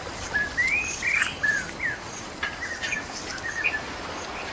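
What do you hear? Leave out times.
Songbirds chirping: many short, quick rising and falling chirps from several birds, with a steady high-pitched whine behind them.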